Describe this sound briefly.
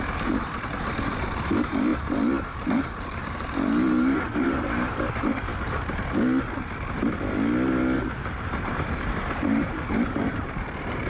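Enduro motorcycle engine revving up and down over and over as the bike is ridden.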